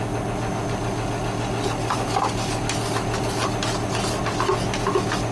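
Steady low hum, with a handful of light clicks and taps from about one and a half seconds in as a small hand tool works paint at the edges of a freshly poured canvas.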